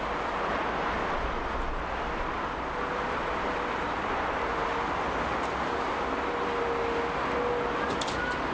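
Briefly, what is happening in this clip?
Steady highway traffic noise with a wheeled excavator's diesel engine running as it loads soil into a tipper truck.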